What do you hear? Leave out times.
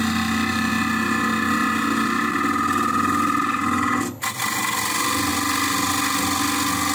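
Wood lathe spinning a walnut bowl while a bowl gouge cuts the inside, a steady shaving and rushing noise over the lathe's running.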